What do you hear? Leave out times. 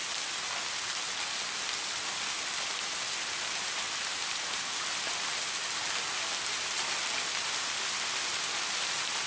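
Steady rain falling: an even hiss full of small drop ticks.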